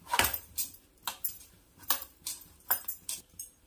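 Steel plate clinking and knocking in a string of short strikes, about two or three a second, as chhena is kneaded and pressed by hand on it.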